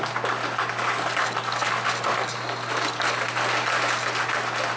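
Plastic bag of brown sugar crinkling and rustling as it is tipped and shaken over a glass measuring cup, with sugar trickling out: a run of small, irregular crackles.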